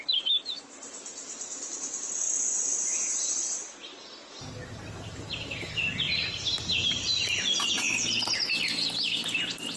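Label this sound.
engine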